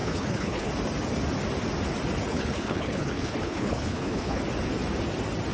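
Muddy floodwater pouring over a low weir and churning through rapids: a steady rushing of water.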